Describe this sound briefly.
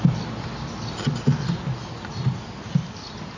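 Wooden cabinet door being swung and fitted into its wooden frame, giving a string of soft, irregular wooden thuds and knocks.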